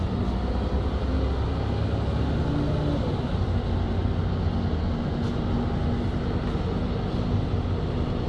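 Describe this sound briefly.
City bus heard from inside the passenger cabin while under way: a steady engine and road rumble.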